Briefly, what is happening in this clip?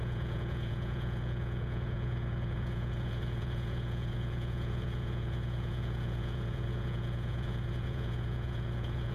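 Small beam trawler's engine running steadily at an even, unchanging speed.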